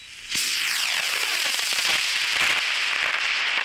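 A high-power model rocket motor ignites about half a second in and burns loudly for about three and a half seconds. It is a rushing hiss that sweeps downward in tone as the rocket climbs, then cuts off suddenly at burnout.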